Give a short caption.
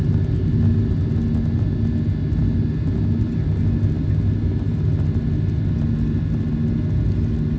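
Jet airliner rolling on the ground, heard from inside the cabin.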